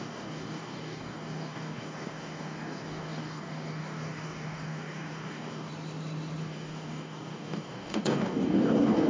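Nissan Elgrand E50 minivan running with a steady low hum. About seven and a half seconds in, a sharp click of the side sliding door's latch is followed by the sliding door rumbling open along its track for about two seconds.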